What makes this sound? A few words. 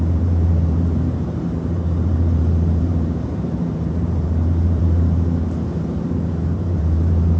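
aircraft engine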